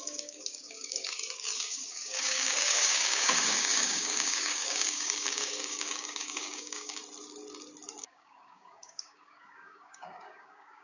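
Hot oil tempering of mustard seeds, curry leaves and dried red chili sizzling as it is poured onto chutney. The sizzle swells about a second in, fades slowly and stops abruptly about eight seconds in.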